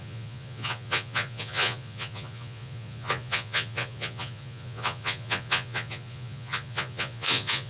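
A deck of tarot cards being shuffled by hand, giving a run of soft, irregular card clicks and slaps. A sharper snap near the end comes as cards fall out of the deck. A steady low hum runs underneath.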